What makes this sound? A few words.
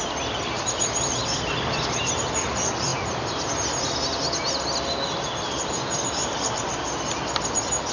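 bird chicks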